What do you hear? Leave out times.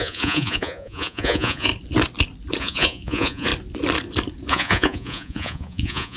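Close-miked chewing of grilled Hanwoo tomahawk steak.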